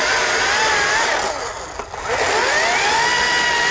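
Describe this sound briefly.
Ryobi RY40509 40-volt battery chainsaw cutting through a fallen tree branch.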